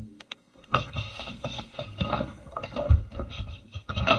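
Scratching and rubbing handling noise: a few clicks, then continuous scraping from about a second in that grows louder near the end.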